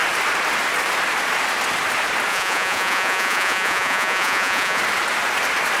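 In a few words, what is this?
audience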